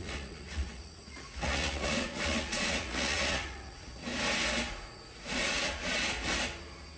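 A series of scraping, rubbing strokes, each about half a second to a second long, with a short knock about half a second in.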